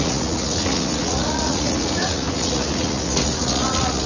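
Steady outdoor background hiss with some low rumble, and faint distant voices now and then.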